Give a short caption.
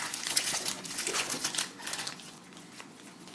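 Plastic trading-card pack wrapper crinkling as it is opened and handled.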